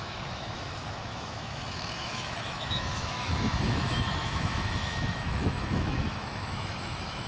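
Electric motor and propeller of a small foam RC airplane whining overhead as it flies past. Wind buffets the microphone with low rumbling gusts in the middle.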